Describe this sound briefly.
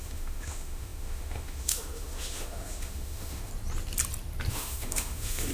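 Close-miked eating sounds of rice and pork curry eaten by hand: chewing, lip smacks and wet mouth clicks.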